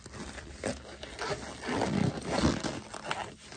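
Disposable gloves being pulled onto the hands: irregular crinkling and rustling with a few sharp clicks, loudest around the middle.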